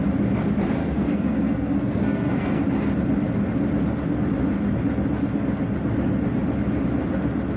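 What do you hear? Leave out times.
Green Line Express passenger train running along the track, heard from inside the coach: a steady rumble of wheels and carriage.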